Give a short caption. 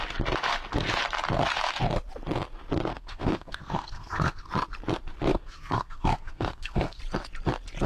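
Small hard ice cubes crunched and chewed between the teeth: a fast, continuous run of sharp cracks.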